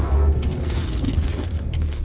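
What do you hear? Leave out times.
Low, steady engine and road rumble inside the cab of a Mercedes-Benz Axor truck on the move, with indistinct voices over it at times.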